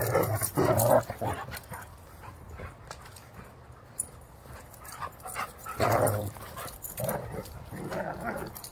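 A dog vocalizing in rough play with another dog, making a string of play noises in three bursts: near the start, about five and a half seconds in, and again about seven and a half seconds in.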